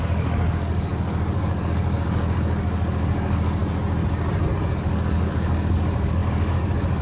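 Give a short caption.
John Deere 5050D tractor's three-cylinder turbo diesel running steadily at working revs under the load of a 7-foot rotavator, its note holding without dropping.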